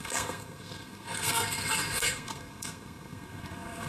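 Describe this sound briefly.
Scattered light clicks and knocks from a small homemade RC tractor straining to pull a brick-loaded toy trolley.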